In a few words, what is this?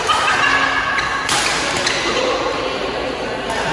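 badminton racket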